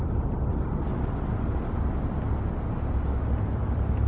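Wind buffeting the microphone outdoors: a steady low rumble under a rushing hiss. A few faint, high chirps come in the middle.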